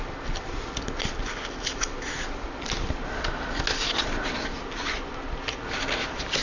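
Cardstock being folded by hand along its score lines and pressed flat: soft rustling and sliding of the paper, with a couple of sharp crackles as folds are creased, about one and three and a half seconds in.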